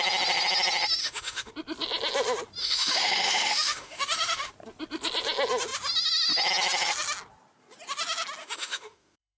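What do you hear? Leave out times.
Domestic goats bleating.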